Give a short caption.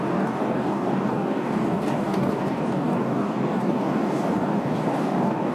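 Steady in-flight cabin noise of an Airbus KC-30A tanker: an even drone of airflow and engine noise heard inside the cabin.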